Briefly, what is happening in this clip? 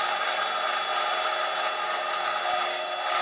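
Bench drill press motor running steadily while its cutter mills a white plastic block held in a cross slide vise, a continuous machining whine with a cutting hiss.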